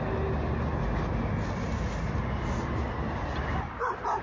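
Steady low noise of road traffic. About four seconds in, a dog starts yipping several times in quick, short calls.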